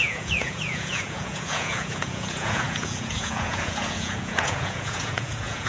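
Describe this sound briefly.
Cow cropping grass at close range, with short tearing and chewing noises.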